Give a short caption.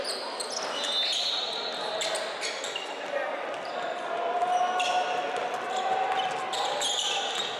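A basketball being dribbled and bouncing on a hardwood gym floor during play, many sharp bounces in quick succession, with short high sneaker squeaks and indistinct shouting voices echoing in the large gym.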